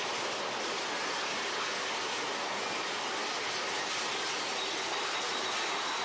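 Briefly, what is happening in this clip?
Big Thunder Mountain Railroad mine-train roller coaster running along its track, heard from aboard: a loud, steady rumble and clatter of the wheels, with a few faint wheel squeals.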